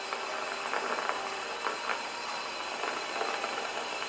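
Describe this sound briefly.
Oxy-fuel torch flame hissing steadily as it heats a corner of sheet-steel guard for bending.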